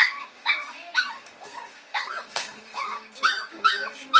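Young puppy yipping over and over, about two short, high-pitched yaps a second, as it stands against the side of its wire pen trying to get out.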